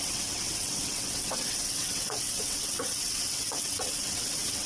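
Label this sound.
frying pan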